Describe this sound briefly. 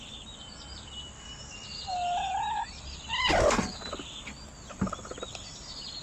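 Laying hens settled in nest crates, giving occasional short soft clucks and low murmurs.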